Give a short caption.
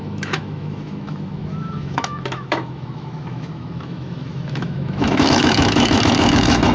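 Air-cooled single-cylinder motorcycle engine: a few clicks over a low steady hum.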